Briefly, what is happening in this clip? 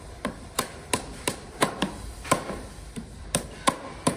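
Claw hammer driving nails into the lid of a wooden crate.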